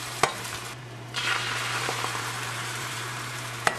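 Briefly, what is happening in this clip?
Chopsticks beating eggs in a stainless steel bowl: a fast, rapid clicking rattle.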